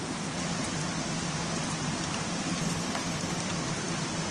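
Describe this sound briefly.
Steady rushing noise with a low hum underneath and a few faint clicks.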